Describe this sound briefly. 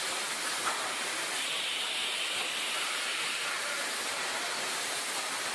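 Automatic sugar baling machine running: a steady loud hiss.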